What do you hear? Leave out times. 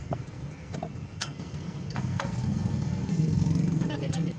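Metal clinks and sharp clicks from hand work on a car's rear drum-brake assembly.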